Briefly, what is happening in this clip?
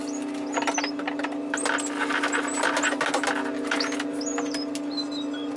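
Copper tubing being handled and pushed into place overhead.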